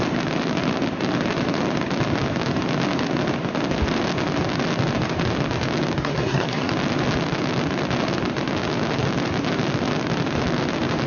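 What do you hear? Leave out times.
Aerial fireworks going off in a dense barrage: rapid explosions and crackle running together without a break.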